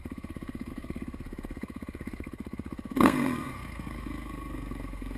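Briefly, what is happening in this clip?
Dirt bike engine running at low, steady revs.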